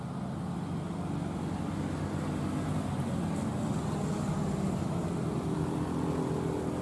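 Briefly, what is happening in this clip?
Diesel engine of a loaded Mitsubishi Fuso Canter dump truck pulling up a steep hill at a steady pitch, growing louder as the truck approaches, mixed with passing car traffic.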